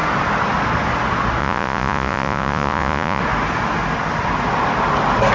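Tubular motor of a remote-controlled roller insect screen running steadily, a low hum under a soft rushing noise, with a couple of knocks near the end.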